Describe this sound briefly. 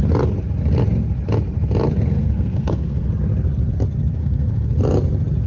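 ATV engines running with a steady low rumble.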